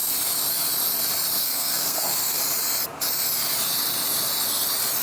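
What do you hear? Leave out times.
Aerosol can of Rust-Oleum Automotive Enamel spraying white top coat in a steady hiss.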